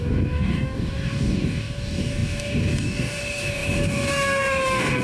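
Electric motor and propeller of a Quickie 500 RC model plane in flight, a steady whine that rises a little in pitch and then falls as the plane passes, loudest about four and a half seconds in. A low rumble of wind noise runs underneath.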